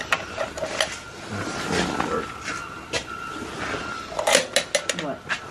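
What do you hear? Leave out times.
Scattered sharp metallic clinks and clanks.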